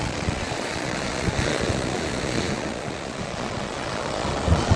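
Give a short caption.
Small sea waves breaking and washing up a sandy beach.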